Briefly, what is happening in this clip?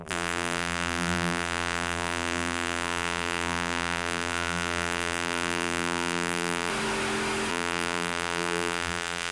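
Electric reciprocating saw running loud and steady as it cuts through the laminate-topped particleboard countertop.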